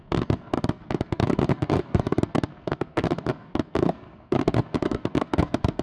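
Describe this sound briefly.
Aerial fireworks display: a couple of single bangs.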